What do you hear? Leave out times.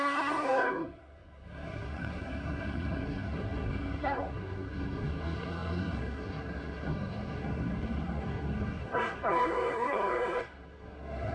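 Lit-up parade semi trucks passing with diesel engines running and air horns blasting, several long multi-tone blasts.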